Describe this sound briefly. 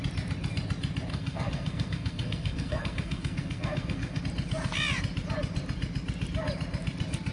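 A small engine running steadily in the background, a low rumble with a fast, even pulsing.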